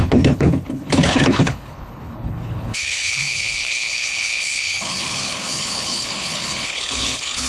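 Two loud, rasping bursts as the glued-on metal anchor guide on the fibreglass bow is worked loose. Then, from about two and a half seconds in, a Makita angle grinder with a sanding wheel runs steadily, grinding gel coat and fibreglass off the deck.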